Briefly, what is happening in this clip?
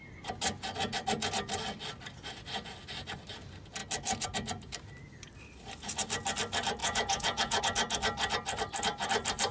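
Steel brake caliper slide pin being worked rapidly back and forth in its bore in the caliper carrier, rubbing and scraping out a build-up of dry old grease and fine metal after a spray of brake cleaner.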